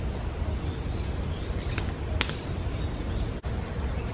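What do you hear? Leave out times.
Forest ambience: a steady low background rumble with scattered short bird calls. A few sharp clicks or knocks come through.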